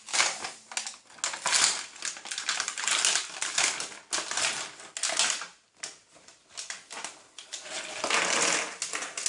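Clear plastic packaging film crinkling and a cardboard box being handled as a toy tea set is unpacked: a dense, continuous run of crackles and rustles with only brief pauses.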